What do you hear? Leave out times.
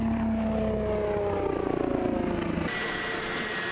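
Eurocopter X3 hybrid helicopter passing low and fast.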